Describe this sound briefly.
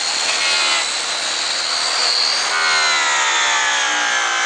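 Makita grinder-polisher spinning a buffing wheel loaded with brown Tripoli compound against an aluminum fuel tank, cutting out a light scratch.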